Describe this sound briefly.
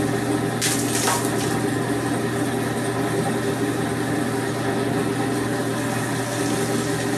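Water from a garden hose splashing onto rice chaff inside a copper coating pan as the chaff is soaked, over the steady hum of the pan's drive motor.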